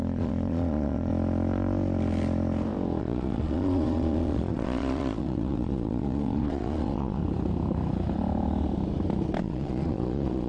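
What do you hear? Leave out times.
Yamaha Raptor 700R sport ATV's single-cylinder engine running along a dirt trail, its pitch rising and falling over and over as it revs and backs off. Frequent clicks, knocks and rattles from the machine and the rough trail run through it.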